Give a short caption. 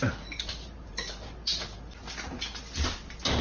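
Chopsticks, a spoon and dishes clinking and knocking on a table during a meal, in scattered separate strikes.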